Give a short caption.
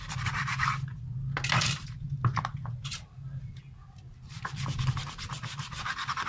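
Knife slicing raw meat into thin pasanda slices on a wooden cutting board: stretches of rasping back-and-forth strokes with sharp knocks of the blade on the board.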